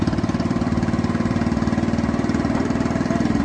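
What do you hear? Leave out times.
Small engine of a pond-draining water pump running steadily at constant speed.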